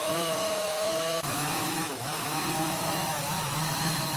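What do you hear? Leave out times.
Chainsaw running and cutting into wood, its engine revving up and easing off over and over.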